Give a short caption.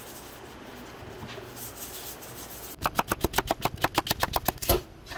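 Chef's knife chopping a cucumber on a wooden cutting board.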